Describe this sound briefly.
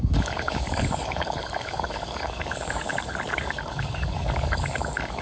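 Mutton curry simmering in a kadhai over a wood fire.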